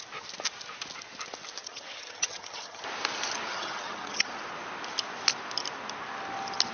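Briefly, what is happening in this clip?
Golden retrievers walking on leash, with irregular light clicks and taps of their footfalls and leash hardware.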